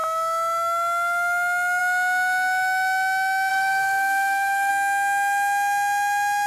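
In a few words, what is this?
siren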